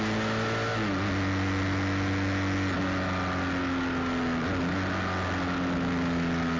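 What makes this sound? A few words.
motorcycle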